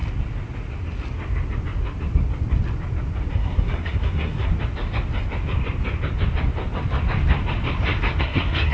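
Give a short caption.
Narrow-gauge K-36 2-8-2 steam locomotive working a freight train, its exhaust beating in a fast, even rhythm over a low rumble.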